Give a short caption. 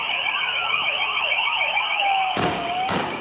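Police van sirens.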